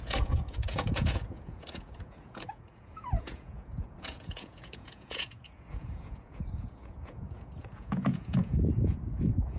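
Tape measure and pencil handled against a pressure-treated pine board: scattered light clicks and ticks, and the scratch of a pencil marking the wood. A short falling whine is heard about three seconds in.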